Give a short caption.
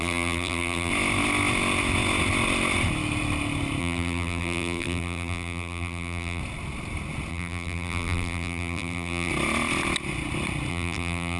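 Off-road motorcycle engine running under load, its pitch rising and falling again and again as the throttle is worked, with frequent short knocks and clatter from riding over rough ground.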